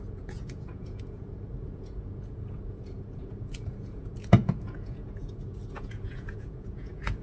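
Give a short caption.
Small taps and clicks from craft pieces being handled on a cutting mat.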